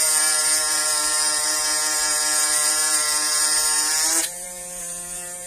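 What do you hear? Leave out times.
Homemade mini drill, a small DC motor with a brass collet chuck, whining steadily as its fine bit drills into a plastic power-bank case, with a high hiss while it cuts.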